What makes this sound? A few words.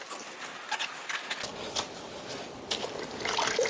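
wash mitt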